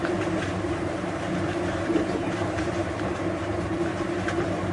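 A steady low mechanical hum, with a few faint soft taps and presses of fingers kneading a soft mawa mixture on a plastic plate.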